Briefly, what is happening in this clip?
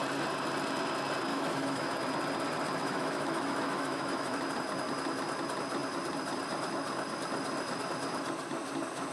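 Millport vertical milling machine running with its spindle turning, a steady mechanical whir with a rattle and squeaks from the variable-speed drive: the vari-disc pulleys on the motor are bent out of shape.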